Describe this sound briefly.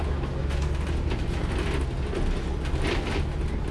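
Inside a moving double-decker bus: a steady low engine and road rumble, with frequent creaks and rattles from the bus body.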